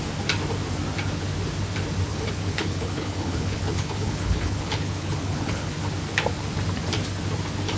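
Cat exercise wheel turning under a walking snow Bengal cat, giving faint light ticks about every three-quarters of a second over a low steady hum.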